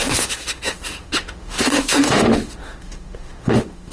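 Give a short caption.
Fiberglass rocket body tube and shock cord being handled on a tabletop.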